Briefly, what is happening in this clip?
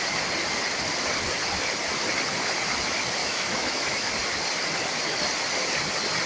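Shallow mountain stream rushing over and around boulders in small rapids: a steady, even rush of water.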